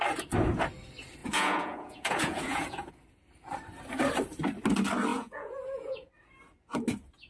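Wooden planks and boards being shifted and knocked together, with a long metal snake hook scraping and tapping among the lumber: a run of sharp knocks and scrapes with short pauses between.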